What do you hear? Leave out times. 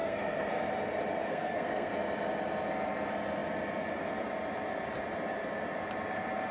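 O gauge model train running on the layout: a steady electric motor and gear whine with the wheels rolling on the track, and a few light clicks along the way.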